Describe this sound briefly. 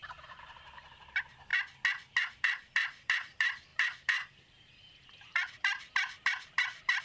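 Turkey yelping.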